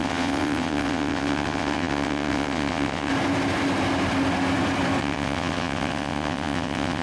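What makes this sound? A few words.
combine harvester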